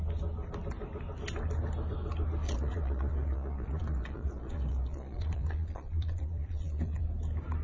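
Baby monkey biting and chewing a strawberry: scattered wet clicks and smacks over a steady low hum.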